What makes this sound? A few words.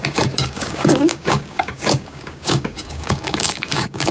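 slime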